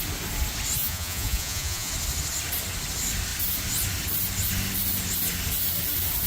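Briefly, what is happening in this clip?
Steady hiss of a flowing stream under a low rumble.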